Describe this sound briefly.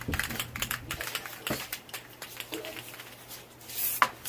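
Aerosol spray paint cans hissing in short bursts, with a few sharp knocks as the cans are handled.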